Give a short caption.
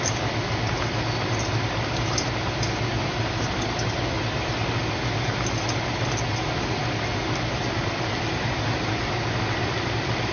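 Steady low mechanical hum over a stainless-steel pot of coconut milk simmering on the stove.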